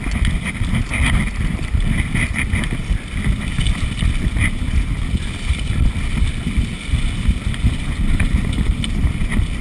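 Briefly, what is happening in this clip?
Mountain bike riding fast down a dirt singletrack: wind rumbling on a GoPro's microphone over the bike's trail rattle, with scattered clicks and knocks from the bike over the ground.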